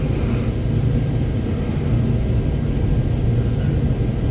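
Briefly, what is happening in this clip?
Interior sound of a Seoul Subway Line 4 train running: a steady low rumble of the car and wheels on the track.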